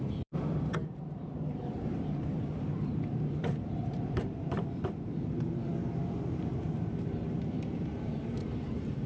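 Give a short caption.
Irregular metallic clinks and taps of hand tools against a heavy truck's wheel and its nuts, coming in small clusters, over a steady low hum.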